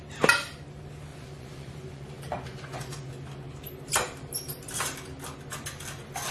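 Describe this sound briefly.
Scattered metallic clinks, clicks and knocks, as of tools or metal parts being handled.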